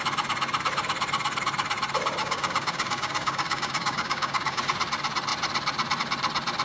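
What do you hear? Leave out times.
Scroll saw running steadily, its blade stroking rapidly up and down as it cuts a circle through a block of wood, over a constant motor hum.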